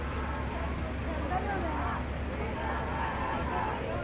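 Crowd of marchers, many voices talking and calling out at once, over a low steady rumble.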